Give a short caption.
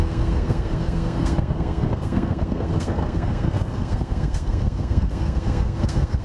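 Outboard motor pushing a small boat along at speed: a steady engine drone over rushing wind and water noise, with wind buffeting the microphone.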